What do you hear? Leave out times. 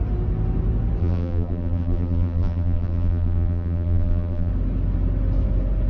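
Scania K230UB city bus running on the road, heard from inside the passenger saloon: a steady low engine rumble with a whine on top that rises gently.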